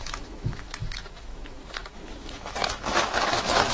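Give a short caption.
Small plastic zip bags of diamond painting drills crinkling and rustling as they are handled and sorted.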